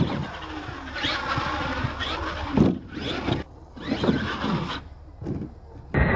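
Radio-controlled monster truck driving in bursts of throttle: its electric drive whines, rising and falling in pitch with each blip, with tyre and drivetrain noise on dirt. Near the end comes a louder, rougher burst.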